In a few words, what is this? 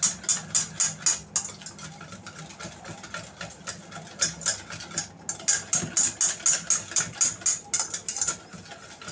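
whisk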